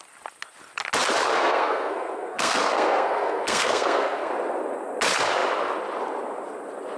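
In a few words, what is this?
shotgun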